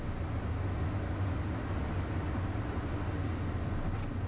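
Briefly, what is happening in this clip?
Cockpit noise of a Beechcraft Premier I jet on its takeoff roll, liftoff and initial climb: a steady rumble of its twin turbofans at takeoff power and the rushing air.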